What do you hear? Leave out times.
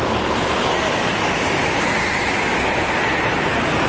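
A pack of go-karts racing on an indoor track, their engines merging into a steady, dense drone.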